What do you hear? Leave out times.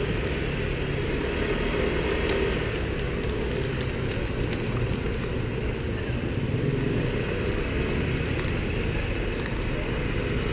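Busy city street traffic heard from a moving electric scooter: cars and motorcycles running close by, with a steady low rumble throughout.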